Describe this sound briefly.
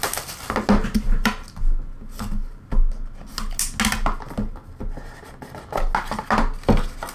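Hands unwrapping and opening a sealed hockey card box: the plastic wrap tears and crinkles, and the cardboard box and lid scrape and tap, in many short, scattered rustles.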